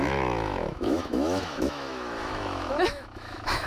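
Dirt bike engines revving up and down under load on a steep, loose uphill trail, the pitch rising and falling with the throttle several times.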